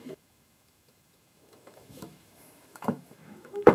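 A second of dead silence, then faint handling sounds and two sharp knocks, the louder one just before the end, as a tabletop block-printing press with a metal frame is opened.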